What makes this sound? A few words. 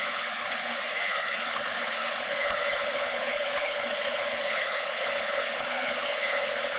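model engine motor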